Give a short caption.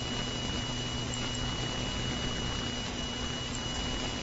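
Steady low electrical hum with a thin, faint high-pitched whine above it, under uneven faint background noise.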